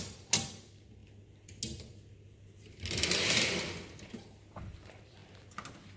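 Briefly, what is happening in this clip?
Curtains and a sliding screen door being handled.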